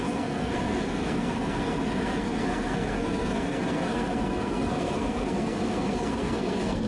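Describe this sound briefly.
Metal-melting furnace burner running with a steady, continuous rushing noise.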